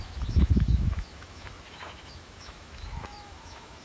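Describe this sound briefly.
Sheep bleating several times.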